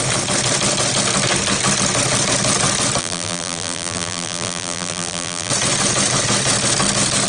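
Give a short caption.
Early-1940s Army Teletype Model 15 printing an incoming news feed: a continuous rapid clatter of typebars striking the paper and the printing mechanism working, over the steady hum of its running motor.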